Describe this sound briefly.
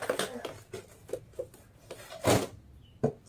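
Hands crumpling and pressing a thin fabric hat over a wicker basket: scattered rustles and small crackles.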